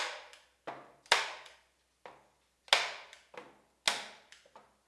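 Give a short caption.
A series of about twenty sharp strikes or bangs, irregularly spaced, each dying away in a short echo.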